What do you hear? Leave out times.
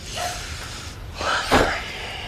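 A piglet grunting in three short calls.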